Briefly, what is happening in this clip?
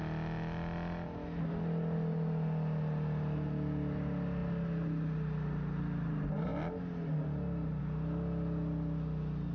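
Dodge Challenger Scat Pack's 392 (6.4-litre) HEMI V8 heard at the exhaust tip through its stock, still-muffled exhaust while driving. The engine note rises and dips several times, holds a steady cruise.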